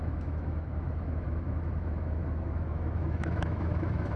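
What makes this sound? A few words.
diesel locomotive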